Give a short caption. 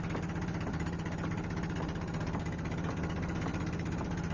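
Engine of a Philippine motorized outrigger boat (pump boat) running steadily under way. It is a loud, even engine noise that holds one speed and pitch throughout.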